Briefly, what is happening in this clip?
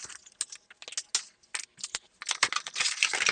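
Cardboard packaging being opened: scattered rustles and scrapes as the box is cut and the inner box slid out.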